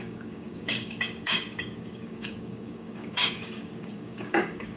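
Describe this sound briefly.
A metal fork clinking and scraping a few times against a ceramic plate while a mouthful of pie is eaten.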